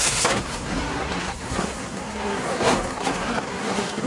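Pink JGWB star torch (Sternfackel Typ A), a hand-held pyrotechnic torch, burning with a steady hiss of spraying sparks and a few sharp crackles along the way.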